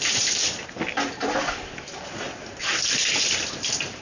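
Water thrown from a plastic dipper splashing over pigs and the wet concrete floor of their pen: two loud splashes, one just after the start and one about three seconds in.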